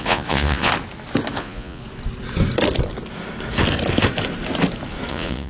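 Shotgun shells and metal cartridges rattling and clinking as they are handled and sifted with a gloved hand, in irregular clattering bursts.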